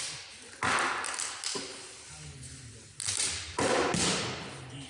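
A plastic water bottle knocking and clattering against a wooden table and the floor as it is flipped and dropped. There is a sharp knock about a second in with lighter rattles after it, then several more knocks in the last two seconds.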